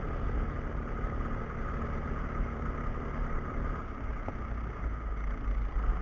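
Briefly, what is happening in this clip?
Go-kart's small engine running at speed from onboard the kart, its note rising and falling with the throttle through the corners, over a heavy steady rumble of wind and vibration on the microphone.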